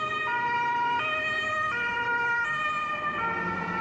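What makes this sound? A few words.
ambulance siren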